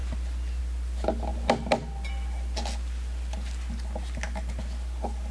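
Three sharp knocks close together, between about one and one and a half seconds in, as hands work handlebar tape around a road bike's brake lever, over a steady low hum.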